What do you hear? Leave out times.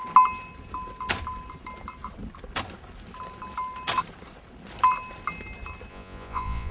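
Small bells on a herd of goats clinking irregularly as the animals move.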